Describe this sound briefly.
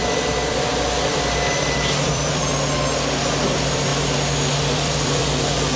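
A fishing boat's deck machinery running with a steady drone and a low hum while a crane lifts a brailer of fish from the seine net.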